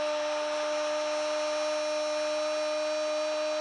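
Football commentator's long, drawn-out "goool" shout, held on one steady high note over the noise of a stadium crowd, calling a goal.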